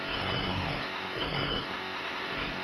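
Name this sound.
bird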